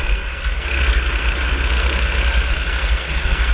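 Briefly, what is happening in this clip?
Go-kart engine running as the kart laps the track, heard from on board.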